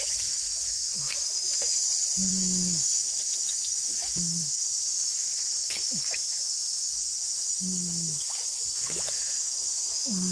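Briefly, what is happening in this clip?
Steady high-pitched insect chorus, with water trickling and sloshing as hands work through a shallow stream.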